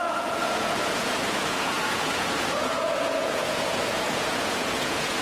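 Steady rushing noise of water polo players' splashing as they swim the crawl, mixed with spectator din, with drawn-out shouts from voices near the start and again about two and a half seconds in.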